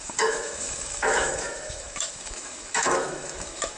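Metal grill tongs clinking and clacking against the grill grate and a plate as barbecued chicken drumsticks are moved off a gas grill: a few separate clatters, each fading quickly, and a couple of short sharp clicks.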